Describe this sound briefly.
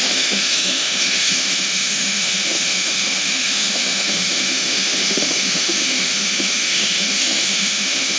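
Kitchen tap running steadily, its stream of cold water splashing onto cooked nopales cactus pieces in a plastic colander in a stainless steel sink.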